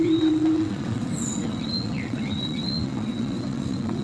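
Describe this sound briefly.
Bridled quail-dove calling.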